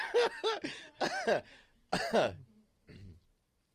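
A man laughing hard in a quick run of short pitched bursts that fades out about three seconds in.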